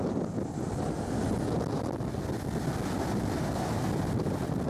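Jet blast from an airliner's engines blowing across the runway end and buffeting the microphone: a loud, steady, gusty rush of wind noise.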